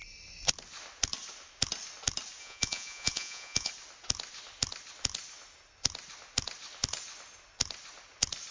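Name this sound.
pistol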